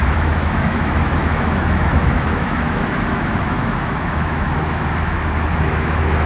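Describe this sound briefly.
Outdoor garden ambience: wind on the microphone over a steady low hum.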